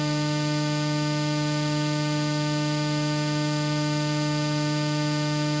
DV tape noise
The full 60 minutes caused me some download problems - I figured I'd drop this here for anyone having a similar issue. A clip from their description: This is my recreation of the noise in the background of a video shot on a consumer grade MiniDV camcorder (a well used one).
camcorder, tape